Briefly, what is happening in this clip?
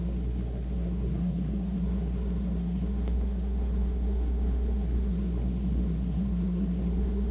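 Steady electrical mains hum, a low buzz with a ladder of overtones over faint tape hiss, unchanging throughout; no race sound or commentary is heard.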